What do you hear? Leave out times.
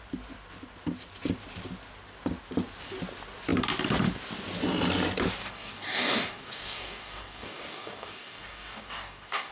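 Small clicks, scrapes and rustles of gloved hands and a screwdriver fitting a replacement motor into a cordless drill's plastic housing.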